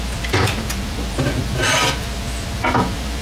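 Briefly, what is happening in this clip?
Hand socket ratchet clicking in short runs of strokes with pauses between them, with a few light knocks of tools on metal, as bolts on the generator's alternator housing and mounts are turned.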